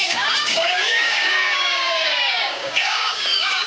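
A crowd of children shouting and shrieking together, many high voices rising and falling at once, dying down after about three seconds.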